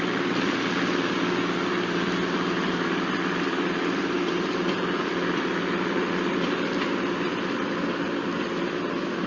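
Engine of a departing trolley car running steadily, a low even hum that slowly fades as the car pulls away down the track.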